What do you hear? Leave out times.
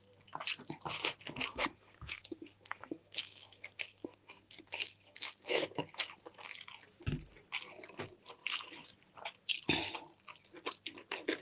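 A person eating close to the microphone: chicken in coconut-milk sauce with rice. Chewing and biting with irregular small crunches and clicks.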